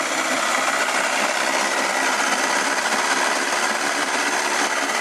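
Johnson 25 hp two-stroke outboard motor running steadily, its lower unit in a barrel of water.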